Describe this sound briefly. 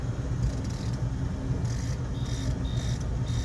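Low steady rumble of the boat's engine while trolling.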